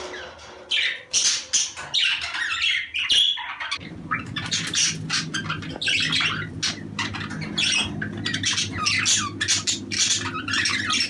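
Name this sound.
budgerigar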